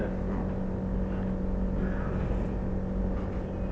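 Steady low hum with a constant background noise floor, unbroken and without any distinct events.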